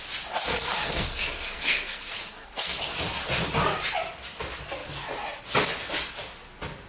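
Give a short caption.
Jack Russell terrier whining and giving short yips while it chases a balloon, mixed with quick sharp pats and thuds as the balloon is batted by hand and feet move about on a wooden floor.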